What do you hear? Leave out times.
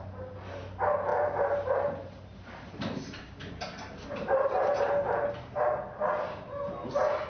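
A dog barking in several clusters of quick, repeated barks, with short pauses between them.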